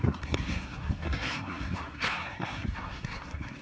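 A hiker breathing hard while climbing, with two heavier breaths, and irregular footsteps on snowy, rocky ground.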